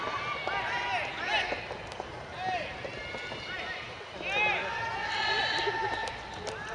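Several people's voices shouting short, high-pitched calls that overlap one another, with no clear words.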